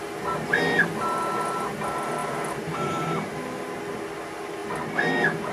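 Tormach CNC mill's axis motors whining through a run of quick probe moves, each move a short steady tone that rises at the start and falls away at the end, several moves in a row over a steady machine hum. This is the touch-probing cycle that squares up the part origin, run at a fast probing feed.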